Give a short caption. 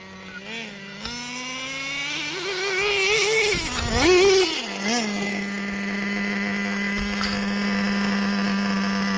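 A small motor's high whine, its pitch rising and falling repeatedly.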